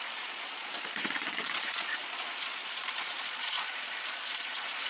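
Irregular groups of sharp, light metallic clicks and a brief rattle, starting about a second in and recurring every second or so.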